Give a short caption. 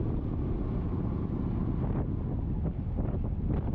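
Motorcycle riding at road speed, its engine running under heavy wind rush on the microphone.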